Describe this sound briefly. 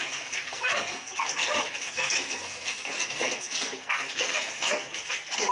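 Dog whimpering and yipping in many short, rising and falling cries, over the splash of water being poured onto a wet dog's coat during a bath.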